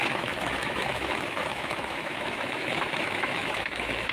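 Heavy rain falling steadily, with a few sharp knocks of a hammer striking bamboo poles, mostly in the second half.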